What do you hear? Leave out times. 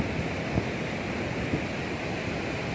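Rushing water of a waterfall and its rapids pouring over sandstone boulders, a steady unbroken rush.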